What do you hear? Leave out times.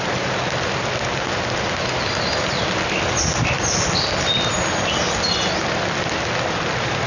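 Steady rain falling on leaves and grass: an even hiss.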